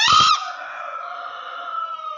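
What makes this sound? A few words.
junglefowl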